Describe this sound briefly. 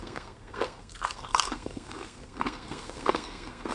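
A person chewing a crisp-coated chicken chunk close to the microphone, with irregular crunches throughout.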